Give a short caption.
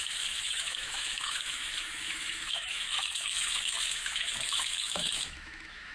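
Bathroom sink tap running, water splashing through strands of hair as toner is rinsed out into the basin.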